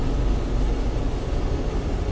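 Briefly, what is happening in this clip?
Semi-truck's diesel engine running low inside the cab as the truck creeps along in slow traffic.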